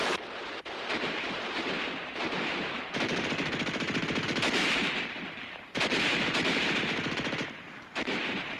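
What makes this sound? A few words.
machine gun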